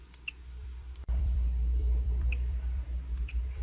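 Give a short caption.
Light clicks as a stylus taps the touchscreen of a handheld diagnostic scanner, about six taps spaced unevenly.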